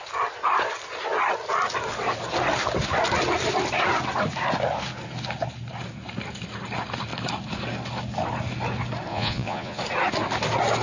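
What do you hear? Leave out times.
A Saint Bernard and a Great Dane play-fighting, making quick runs of short vocal noises.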